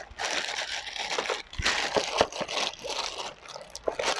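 Clear plastic bag crinkling in irregular bursts as an airsoft pistol is pushed into it and handled, with a few short knocks.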